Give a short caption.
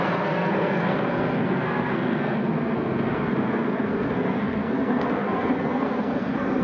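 Jet engines of a Hong Kong Express Airbus A320-family airliner at takeoff power as it climbs out.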